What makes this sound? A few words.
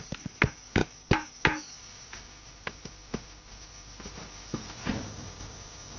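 knocks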